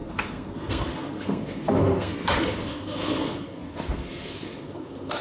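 A few knocks and clicks of a door being handled and opened, the loudest about one and a half seconds in.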